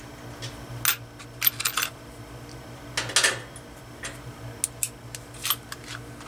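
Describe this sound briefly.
Clicks and clatter of tools and screws being handled.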